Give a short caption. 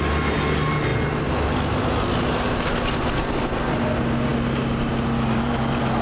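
Diesel engines of farm tractors running as a line of them drives past one after another: a steady, loud low drone whose engine note changes as each tractor comes by.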